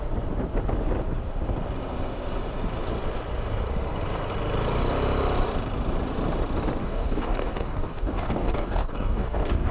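Motorcycle riding along, its engine running under heavy wind buffeting on the microphone.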